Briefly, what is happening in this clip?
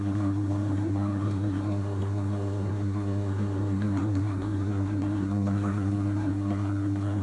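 Electric potter's wheel running at a steady speed, an even motor hum, with faint wet sounds of hands working the spinning clay.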